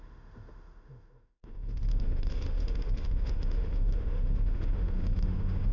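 Car cabin noise as recorded by a dashcam: a quiet low rumble cuts to silence just under one and a half seconds in, then a much louder, steady low rumble of engine and road noise from a car driving along at speed.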